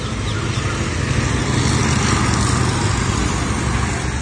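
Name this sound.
vehicle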